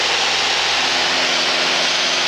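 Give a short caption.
Piper Warrior II's four-cylinder Lycoming O-320 engine and propeller running at climb power just after takeoff, heard inside the cabin as a steady drone with a constant hum of several tones over a thick rushing noise.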